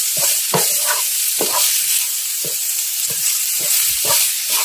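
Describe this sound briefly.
Mixed vegetables sizzling in a non-stick frying pan while a wooden spatula stirs them.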